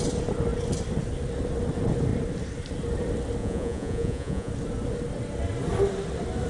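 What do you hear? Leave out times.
Steady low rumble of a vehicle rolling slowly along a street.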